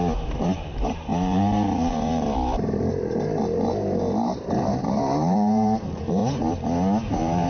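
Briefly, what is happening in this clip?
Enduro dirt bike engine revving up and down over and over as the throttle is worked on and off.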